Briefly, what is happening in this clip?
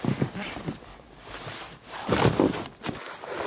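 Gloved hands brushing and scooping packed snow off a tractor seat, with irregular crunching and swishing.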